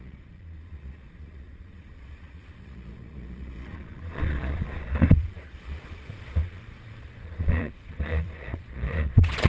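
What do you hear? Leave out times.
A fishing boat backing down, its engine and propeller wash picked up through a waterproof action-camera housing.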